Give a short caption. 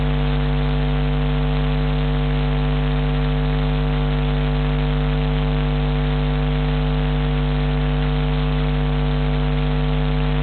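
Steady electrical hum with a layer of hiss, unchanging, the kind of mains hum picked up by a cheap webcam microphone.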